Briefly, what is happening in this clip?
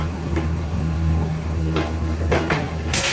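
Metal transmission parts and hand tools clinking and tapping in a scatter of short knocks.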